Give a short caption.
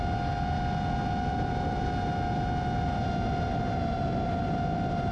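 FPV quadcopter's brushless motors and propellers whining at a nearly steady pitch in flight, with wind rush on the onboard camera's microphone.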